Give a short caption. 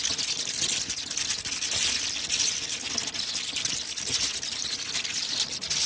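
Bats chittering: a dense, steady crackle of fine rapid clicks and hiss that carries on without a break.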